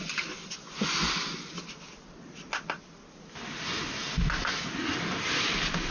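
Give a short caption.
Plastic bags rustling and crinkling, with scrapes and a few louder tearing rustles, as meat is handled and packed into bags and a sack.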